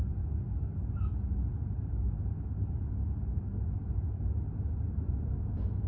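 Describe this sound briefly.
Steady low hum inside a Shinkansen carriage, with scattered light rustles and clicks from handling things at the seat.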